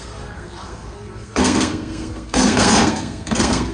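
Sticks of PVC pipe set down on a metal flatbed cart: a clattering knock with a short ringing tail about one and a half seconds in, a louder one about a second later, and a third knock near the end.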